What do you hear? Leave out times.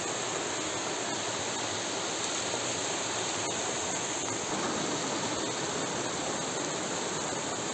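Steady rush of a small forest stream cascading over rocks and a small waterfall.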